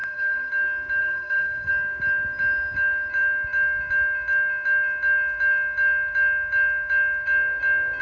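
Railroad crossing bell ringing steadily at about two and a half strikes a second, warning of an approaching train.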